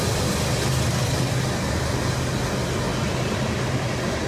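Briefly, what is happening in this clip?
Double-stack container freight train rolling past close by: a steady rumble and rattle of the cars on the rails.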